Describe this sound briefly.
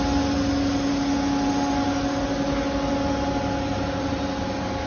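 Steady machine hum from a Haas VF-6/40 CNC vertical machining center standing idle but powered up, with a few held tones and a high hiss. No cutting or axis moves are heard.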